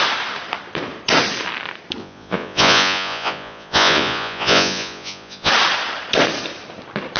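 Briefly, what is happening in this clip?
Pinto 'Lord of Fire' 25-shot firework battery firing, its tubes launching shots one after another with crackling.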